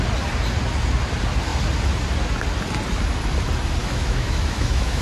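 City street ambience in rain: an even hiss over a steady low rumble, with one sharp click about two and a half seconds in.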